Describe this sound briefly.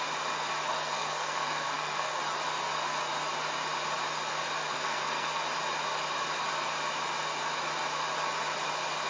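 Motor-driven honey extractor running steadily as it spins the frames in its drum: a constant whir with a steady hum.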